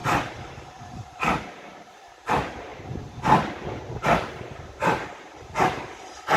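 Steam locomotive starting a train away, its exhaust beats sharp and distinct and quickening from about one a second to nearly two a second as it gathers speed.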